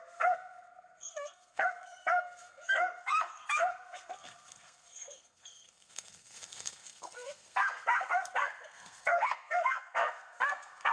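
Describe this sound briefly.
Hunting dogs barking treed at the foot of a tree, a steady run of quick repeated barks with short pauses.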